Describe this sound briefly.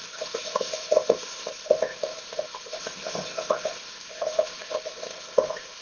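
Straight razor, a Greaves wedge, scraping through lathered stubble in short strokes: a steady run of small crackles as the whiskers are cut.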